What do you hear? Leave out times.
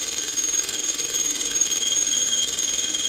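Benchtop mini mill running.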